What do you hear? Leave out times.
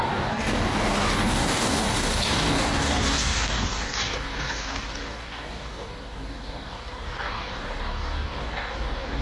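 A car engine running.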